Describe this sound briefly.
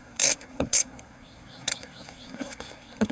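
Small hand ratchet clicking as it backs out a screw.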